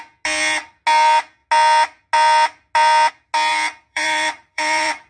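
Fire alarm horn on a Simplex 2001 panel sounding in march-time code: about ten evenly spaced blasts, roughly one and a half a second, set off by the panel's zone alarm test switch. The blasts stop just before the end.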